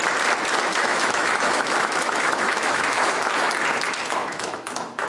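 Audience applauding, tailing off near the end.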